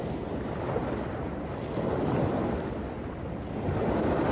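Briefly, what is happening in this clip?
Small waves breaking and washing up on a sandy beach.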